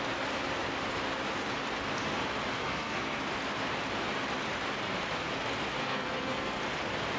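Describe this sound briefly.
A steady, even hiss of noise with a faint low hum beneath it, unchanging throughout, with no speech.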